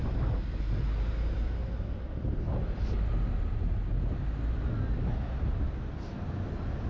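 Road traffic passing on a town street, with wind rumbling on the microphone.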